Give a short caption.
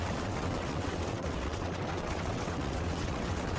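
Wind rushing over the microphone of a sport motorcycle moving at highway speed: a steady, heavy low rush with no distinct engine note standing out.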